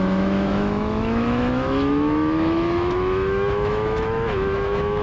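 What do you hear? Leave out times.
Onboard engine sound of a vehicle at speed on a race track, heard over steady wind noise. The engine note climbs slowly.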